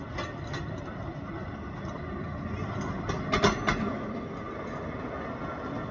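A hand-pumped railroad handcar rolling along the track, its steel wheels rumbling on the rails with a few sharp clacks. It is loudest about three and a half seconds in, as it passes close by.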